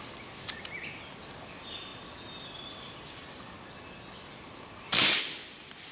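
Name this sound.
air rifle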